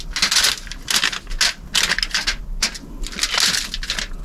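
Aluminum foil crinkling faintly in short, irregular crackles as hands press butter into a trout lying on the sheet.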